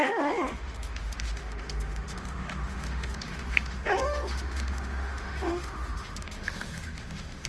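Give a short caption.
Stray cats at a shared tray of wet food.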